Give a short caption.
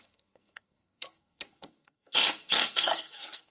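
A cordless power driver spinning out skid-plate bolts in two short bursts.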